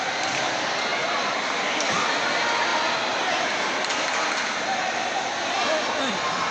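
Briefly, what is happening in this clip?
Crowd of spectators shouting and cheering in a large gymnasium during a boxing bout.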